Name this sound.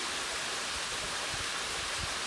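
water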